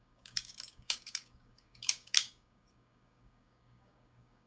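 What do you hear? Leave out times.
Balisong (butterfly knife) being flipped: its metal handles clicking and clacking against each other and the blade in quick flurries.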